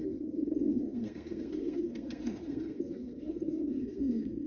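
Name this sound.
pigeon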